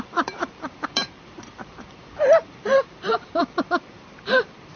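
A person laughing, held back behind a hand over the mouth: a run of short, breathy bursts of laughter about two or three a second through the second half.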